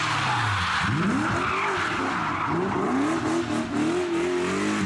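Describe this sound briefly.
Classic Lada saloon rally cars' four-cylinder engines revving hard, the pitch climbing and dropping again and again with each gear change and lift-off, with tyres skidding and scrabbling on dusty asphalt.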